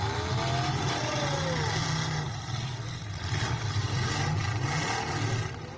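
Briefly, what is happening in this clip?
Demolition derby cars' engines running together in a steady low rumble.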